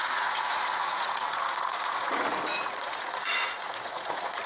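Beaten egg sizzling as it is poured into a hot, oiled nonstick frying pan, the sizzle easing off a little as the egg sets. A couple of short clinks come about two and a half and three and a half seconds in.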